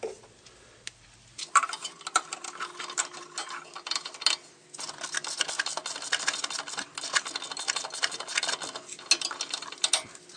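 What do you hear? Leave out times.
Rapid clicking and rattling of a small hand tool on metal while the headlight level sensor is fastened to its bracket.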